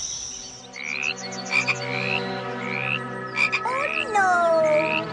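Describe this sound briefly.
Frogs croaking.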